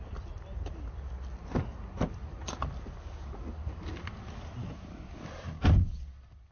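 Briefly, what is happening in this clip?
Car door handled and opened.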